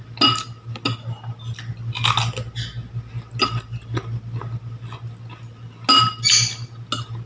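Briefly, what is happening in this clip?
Close-up eating of Indomie instant noodles: chewing and slurping, with a metal fork clinking a few times against the ceramic bowl. A steady low hum runs underneath.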